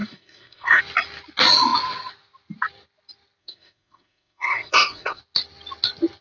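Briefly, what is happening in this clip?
Corn tortillas being laid on a hot oiled griddle: scattered light clicks and taps of handling.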